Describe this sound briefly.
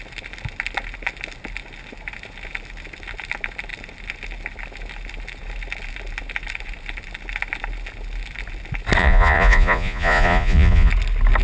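Band-powered speargun fired underwater.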